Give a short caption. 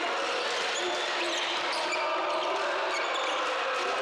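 Basketball being dribbled on a hardwood gym court during a game, under a steady din of many voices calling and cheering, echoing in the large hall.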